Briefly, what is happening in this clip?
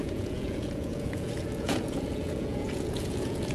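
Steady low rushing of a rocky creek.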